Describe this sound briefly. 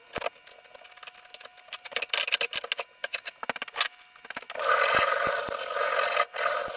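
Hand work on a wooden axe handle clamped in a bench vise: scattered clicks and knocks of handling.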